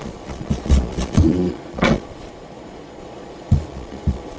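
Knife cutting through a whole guava on a paper-towel-covered table, with several short sharp knocks as the blade goes through, the loudest about two seconds in and two softer ones near the end.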